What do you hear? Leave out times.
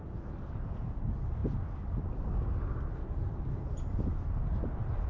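Steady low wind rumble buffeting an action camera's microphone during a walk outdoors, with a few faint ticks scattered through it.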